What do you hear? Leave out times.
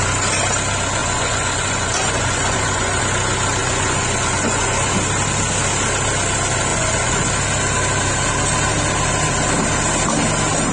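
Massey Ferguson 275 tractor's diesel engine running steadily while its front blade works a dirt track, with a few sharp knocks.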